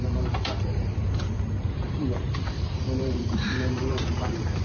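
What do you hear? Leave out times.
Steady high-pitched insect chirring, a cricket-like chorus, with faint distant voices and a few light clicks.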